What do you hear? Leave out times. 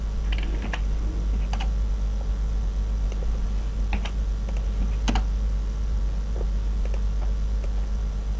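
Computer keyboard typing and mouse clicks.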